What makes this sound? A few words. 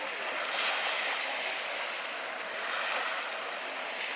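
sea waves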